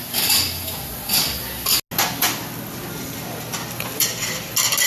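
Metal tongs and kitchen scissors clicking and clinking against a tabletop grill grate as meat is cut, in scattered taps with a quick run of clicks near the end.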